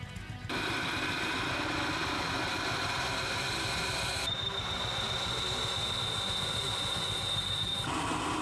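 Drill press running with a twist drill boring through a steel plate: a steady machine whir with cutting noise, starting just under half a second in. A high, steady squeal from the bit sounds through the middle part and stops abruptly about three-quarters of the way in.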